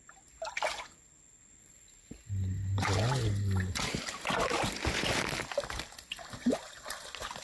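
Muddy pool water splashing and dripping as a gillnet is hauled out of it, water running off the mesh. It starts about three seconds in, after a quiet start.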